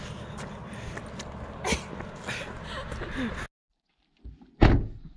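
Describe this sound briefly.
Steady roadside traffic noise with scattered clicks and knocks, which cuts off abruptly; after a short silence, one loud sharp thump.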